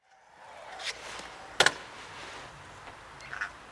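Stunt scooter on skatepark concrete: a steady rolling hiss fades in, with a sharp double clack just under two seconds in and a few softer knocks shortly before the end.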